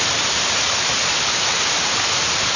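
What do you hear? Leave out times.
Waterfall.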